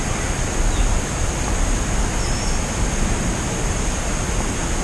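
Outdoor ambience in dry scrub forest: wind rumbling unevenly on the microphone under a steady high-pitched drone, with a faint bird chirp about two and a half seconds in.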